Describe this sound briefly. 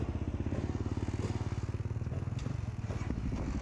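Suzuki DR 650's single-cylinder four-stroke engine running steadily at low revs, an even rapid pulse.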